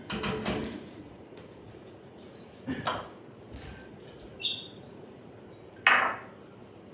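An African grey parrot moving about on top of its metal cage: scattered clicks and rattles, a short high chirp about four and a half seconds in, and a sharp, harsh burst about five and a half seconds in, the loudest sound.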